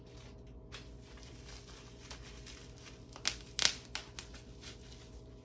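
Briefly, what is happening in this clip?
Packaging crinkling and rustling as cart parts are handled and freed.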